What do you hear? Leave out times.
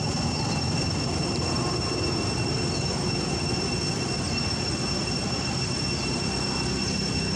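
Insects droning in one steady, high-pitched tone, over a low rumble of outdoor background noise.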